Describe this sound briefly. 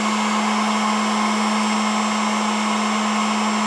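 Harbor Freight heat gun running steadily, its fan blowing hot air with a constant hum.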